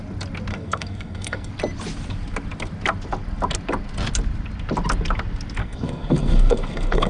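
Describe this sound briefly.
Scattered clicks and knocks of fishing gear being handled and feet shifting on a small jon boat's deck, over a steady low rumble.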